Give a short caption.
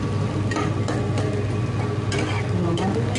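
A metal spatula stirring vegetables as they fry in oil in a pan, with a steady sizzle and several sharp clicks of the spatula against the pan.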